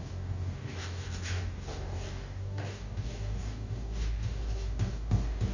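Hand work at close range: a few rubbing or scraping strokes, then several small knocks, over a steady low hum.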